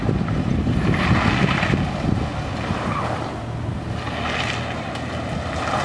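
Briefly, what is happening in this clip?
A Dodge Charger police car driving a tight cone course, its engine and tyres surging several times as it accelerates between turns, under heavy wind buffeting on the microphone.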